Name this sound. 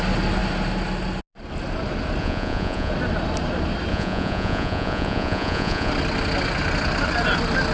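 bus engine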